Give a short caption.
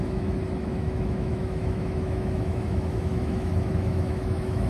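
Road traffic noise from a convoy of heavy trucks coming down a wide road.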